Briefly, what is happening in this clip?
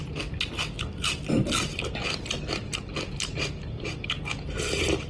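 Crunching and chewing of raw green bell pepper, a dense, uneven run of crisp crunches.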